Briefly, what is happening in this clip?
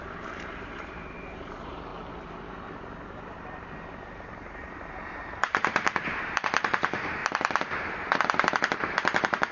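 Machine-gun fire from a helicopter-mounted gun, heard from far off.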